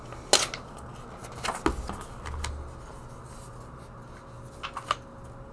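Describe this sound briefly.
Loose sheets of refill paper being picked up and shuffled by hand, a soft rustling broken by a few light ticks and taps.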